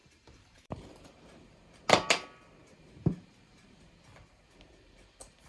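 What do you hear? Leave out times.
Scattered sharp knocks and clinks of hard objects being handled, about seven in all.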